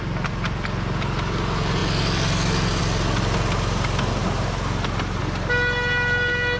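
Small miniature-railway locomotive's engine running steadily as the train passes, louder in the middle. Near the end the locomotive gives one horn toot about a second long.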